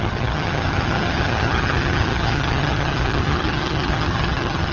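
A vehicle engine idling with a steady low rumble, a little quieter from about four and a half seconds in.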